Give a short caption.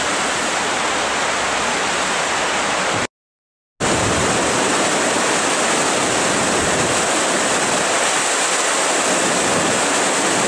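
Steady rush of whitewater rapids in a slalom course channel.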